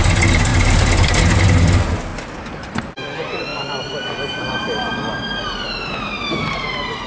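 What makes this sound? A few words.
car engine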